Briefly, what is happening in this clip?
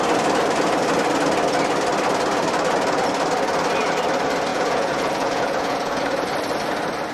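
A ČSD class T435 'Hektor' diesel locomotive passing close at slow speed with goods wagons rolling behind it, its engine running steadily.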